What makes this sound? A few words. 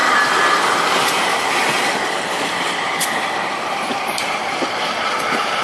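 train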